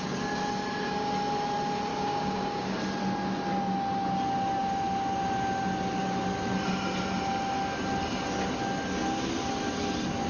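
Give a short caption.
Comeng electric suburban train pulling away from the platform: a steady rumble of wheels on rail with whining tones that glide down.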